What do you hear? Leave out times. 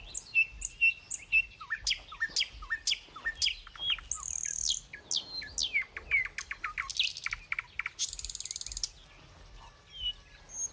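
Many birds chirping and singing at once: sharp whistled notes, quick rising and falling calls and fast trills overlapping without a break, with a faint low rumble underneath.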